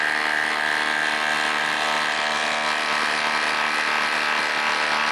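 Milwaukee M18 cordless impact driver hammering steadily under heavy load as it drives a 10-inch lag screw into a wood stump through a socket.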